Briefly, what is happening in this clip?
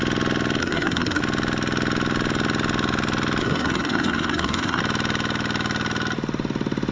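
Kubota single-cylinder diesel engine of a two-wheel walking tractor running steadily under load with a knocking clatter as it drags its paddle wheels and trailer through deep mud. The sound changes abruptly a few times.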